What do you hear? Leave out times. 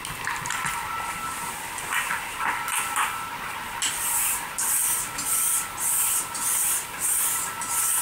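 A Henckels stainless straight razor being stropped on a hanging strop.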